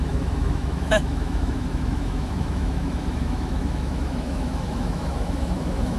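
Steady low rumble of a cargo ship's machinery running while the ship lies at anchor, with one short high chirp about a second in.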